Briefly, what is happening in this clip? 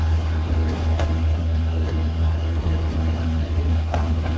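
A steady low hum with a few faint, short clicks.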